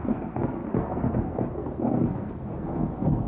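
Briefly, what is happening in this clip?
Thunder rolling.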